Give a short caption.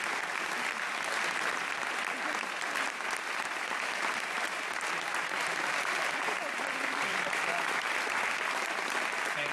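Theatre audience applauding.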